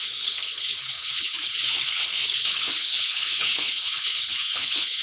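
Freshly added chopped onion sizzling loudly in hot mustard oil in a kadai, stirred with a wooden spatula that scrapes and knocks against the pan.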